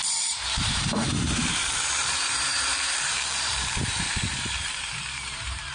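Angle grinder that has lost its power grinding a steel bar in short strokes for about a second. It is then lifted off and runs free, its whine slowly falling and fading.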